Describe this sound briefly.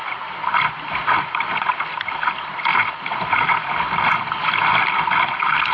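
Whitewater rushing around a kayak in a flooded creek, with waves splashing over the bow.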